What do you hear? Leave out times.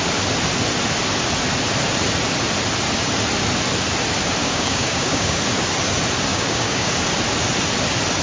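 Waterfall rushing in a steady, unbroken hiss of falling water.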